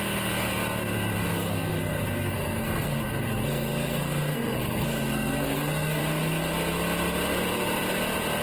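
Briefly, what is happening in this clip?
Vintage stock car's engine heard from inside the cabin at racing speed.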